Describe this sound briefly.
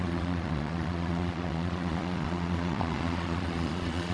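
Boeing 737-800's CFM56-7B turbofan engines rumbling as the jet passes over.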